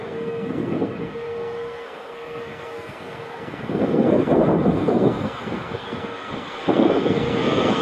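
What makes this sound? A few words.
jet engine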